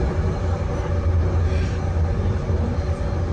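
A SkyTrain car running at speed along its guideway, heard from inside the car: a steady low rumble with a steady hum over it.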